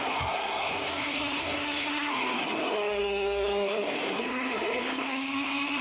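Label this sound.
garden shredder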